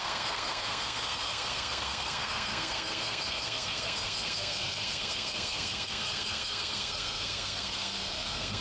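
Shinkansen train running at speed along the platform: a loud, steady rushing noise with a strong high hiss that slowly fades.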